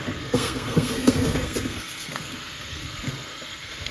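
Light clicks and knocks of a 3D-printed ABS part being handled and pushed onto a 3D printer's frame, several in the first two seconds and one more a little after three seconds.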